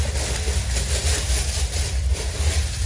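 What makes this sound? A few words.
clothing rustle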